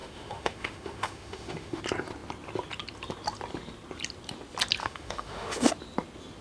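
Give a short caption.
Close-miked biting and chewing of an Amul pistachio kulfi ice-cream bar: irregular short clicks and mouth sounds with quiet gaps between them.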